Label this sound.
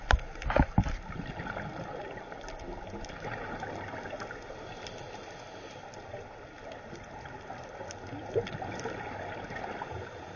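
scuba bubbles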